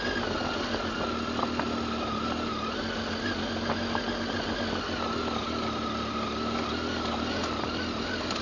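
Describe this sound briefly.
Triumph motorcycle engine running under way on a dirt track, its note rising and falling with the throttle.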